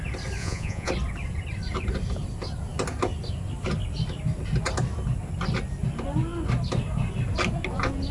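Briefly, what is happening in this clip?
Scattered small clicks and taps of hands handling wiring and plastic parts behind a car's headlight.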